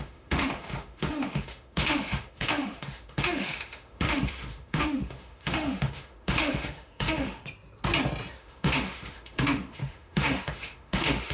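Short chopping kicks with the toe, instep and outstep landing over and over on a free-standing padded training dummy's legs and base, about one and a half a second, each a thunk with a short ring, mixed with shoe stomps and scuffs on a wooden floor.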